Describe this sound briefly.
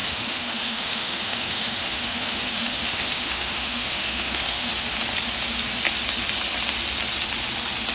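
Cheese-topped smash burger patties sizzling steadily on a Blackstone flat-top griddle.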